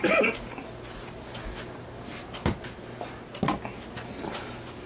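A brief human vocal sound right at the start, then a dog licking out an empty bowl: faint, scattered licking ticks with two sharper clicks about a second apart near the middle.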